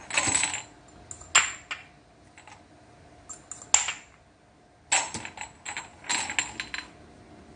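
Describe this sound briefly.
Glass cupping cups clinking and tapping against one another as they are handled and set on a bare back during fire cupping. It is a dozen or so irregular sharp clinks with brief ringing, some in quick clusters, over a faint steady hum.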